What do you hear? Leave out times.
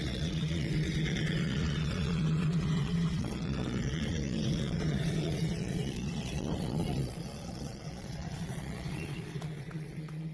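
A custom car's engine running loud as the car turns and pulls away, with some revving.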